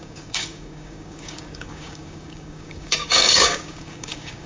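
A metal spoon against an enamel bowl: one sharp tap about half a second in, then a short, louder clatter of the spoon against the bowl about three seconds in.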